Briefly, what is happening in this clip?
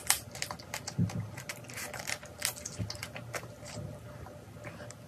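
A person biting into and eating spicy marinated raw crab, with many sharp wet clicks and smacks of mouth and shell.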